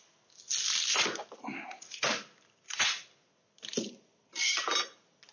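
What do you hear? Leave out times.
Kitchen knife cutting through a wrapped block of butter on a chopping board: a series of short crackly strokes through the wrapper with sharp knocks of the blade on the board.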